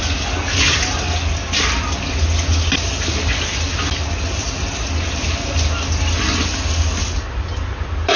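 Kitchen tap running into a stainless steel sink as dishes are rinsed. The water stops about seven seconds in. There is a click of dishware about two and a half seconds in and a louder clack near the end.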